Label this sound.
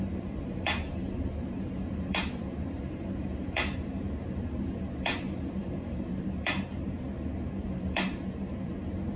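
click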